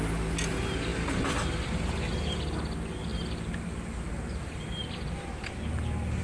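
Asian honey bee (Apis cerana) colony humming steadily from the opened hive box while comb is cut out. A few light clicks, and faint bird chirps high above.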